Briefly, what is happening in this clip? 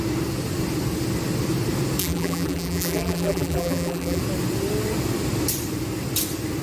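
Steady low rumble of a diesel-hauled train at a station platform.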